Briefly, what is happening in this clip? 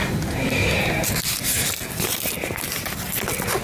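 Irregular clicks and knocks of someone moving about and handling things close to the microphone, over a low steady rumble.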